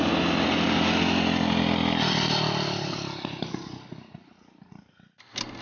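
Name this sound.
motorbike engine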